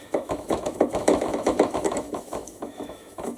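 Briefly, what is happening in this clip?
Screwdriver turning out the self-tapping screw from the plastic rudder arm of a Heng Long Atlantic Yacht RC boat.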